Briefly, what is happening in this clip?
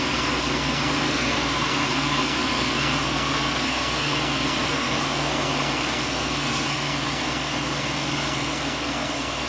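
Large band sawmill running steadily, its blade and drive humming at a constant pitch as a timber slab is fed through the cut.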